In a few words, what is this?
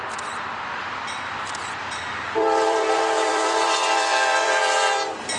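freight train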